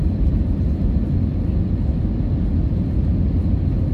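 Airliner cabin noise: the steady low rumble of the jet engines and rushing air, heard from inside the passenger cabin.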